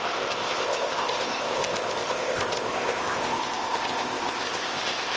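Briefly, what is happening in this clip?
Williams O-scale Amtrak Genesis model locomotive running along the track: a steady motor-and-gear whir with a faint hum and light ticking of the wheels on the rails.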